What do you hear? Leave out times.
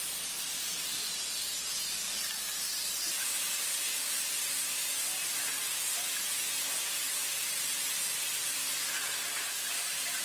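Automatic motor-oil filling and capping line running: a steady hiss with a faint machine hum underneath.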